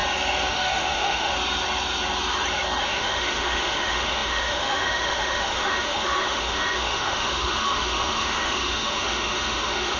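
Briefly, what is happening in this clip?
Small handheld heat gun running steadily, its fan blowing hot air with a faint steady hum, heating the edges of a phone to soften the glue under the back glass.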